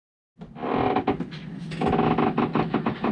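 Creaking and squeaking of a sailboat rocking in stormy weather, mixed with a few light knocks, starting about half a second in.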